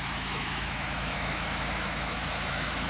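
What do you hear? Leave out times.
Pressure washer running steadily, its jet spraying out as a fine mist with an even hiss over the low, steady hum of the machine's motor.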